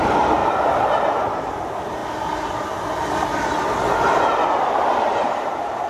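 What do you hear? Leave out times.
A Class 37 diesel locomotive passes at speed, towing a rake of unpowered Class 323 electric multiple units.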